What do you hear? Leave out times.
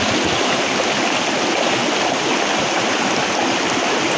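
Steady rushing of a stream flowing over rocks.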